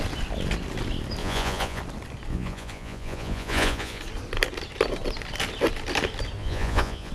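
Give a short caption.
Plastic baling straps rustling, crinkling and scraping against each other as they are bent, folded and tucked under the weave of a strap basket, in irregular short strokes.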